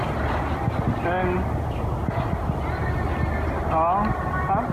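A voice counting "one… two, three" in Thai, as if for a photo, over a steady low hum. A few light knocks are scattered through it.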